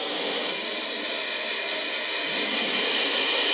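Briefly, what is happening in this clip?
Turkey vulture hissing.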